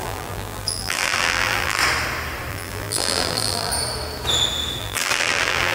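Hard jai alai pelota smacking against the court: three sharp cracks about two seconds apart, each ringing on in the big court's echo.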